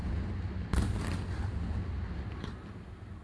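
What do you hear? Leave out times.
Daytime fireworks display: aerial shells burst in a rapid barrage of loud bangs and crackling reports over a continuous rumble.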